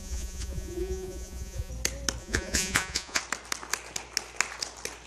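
A few people clapping: sharp, separate claps about five a second, starting about one and a half seconds in.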